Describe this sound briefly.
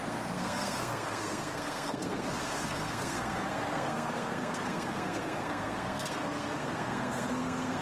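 Volvo L150H wheel loader's diesel engine running, its pitch drifting up and down as the machine drives and works.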